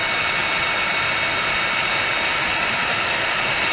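Ryobi cordless drill running at a steady speed with a high motor whine held at one pitch, its bit cutting through the thin metal side of a tin can filled with ice.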